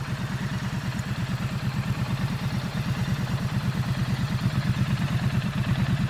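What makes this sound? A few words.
motorcycle engine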